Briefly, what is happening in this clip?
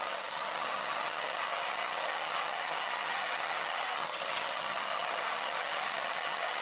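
Modified Hot Wheels booster running at 6 volts from an AC adapter: its small electric motor and spinning drive wheels give a steady whir. A few sharp clicks come as die-cast cars are shot through it and run along the plastic track.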